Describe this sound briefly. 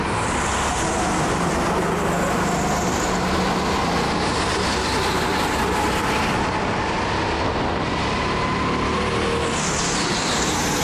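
Racing go-kart running continuously at speed, its motor drone sagging and rising slowly in pitch as the kart brakes and accelerates through the corners.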